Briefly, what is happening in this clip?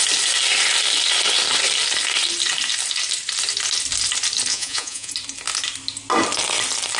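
Fenugreek seeds and two bay leaves sizzling and crackling in hot mustard oil in an aluminium kadhai.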